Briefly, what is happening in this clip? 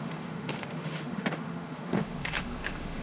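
A vehicle engine running steadily.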